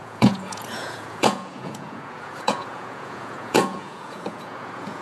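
Sharp chopping blows struck by hand, one roughly every second, four in all with a fifth at the very end.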